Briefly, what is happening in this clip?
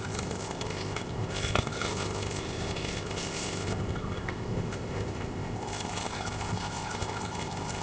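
A paintbrush's bristles brushing a wet coating onto the metal plates of a sandwich toaster: a soft, scratchy swishing in strokes, with short pauses and a few light taps of the brush.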